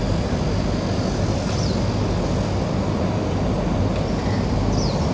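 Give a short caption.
Steady distant rumble of traffic and an MTR West Rail train running along a viaduct.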